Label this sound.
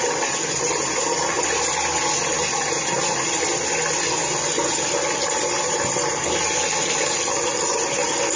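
running water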